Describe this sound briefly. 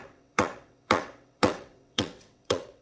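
Ball peen hammer tapping a whole geode held on a wooden workbench.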